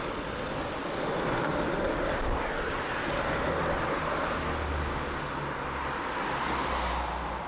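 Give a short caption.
Longboard wheels rolling over asphalt, a steady rolling noise, with road traffic around.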